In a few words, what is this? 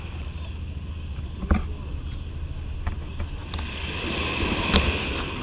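waves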